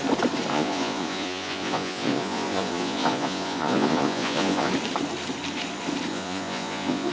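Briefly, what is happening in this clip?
Electric mobility scooter driving along: a steady motor hum under frequent rattles and knocks from the scooter bumping over the ground.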